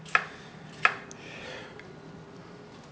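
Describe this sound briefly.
Knife slicing an onion on a wooden cutting board into julienne strips.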